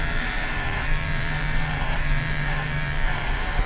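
Electric hair clippers running with a steady buzz and a thin high whine.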